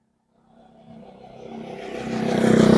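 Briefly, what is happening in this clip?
A motor vehicle passing close by on the road.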